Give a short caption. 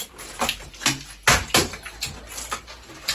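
A flipped bottle landing on a hard surface.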